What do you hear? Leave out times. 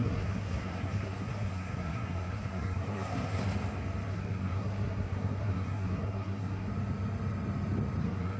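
Steady diesel machinery drone with a constant low hum and a few held higher tones.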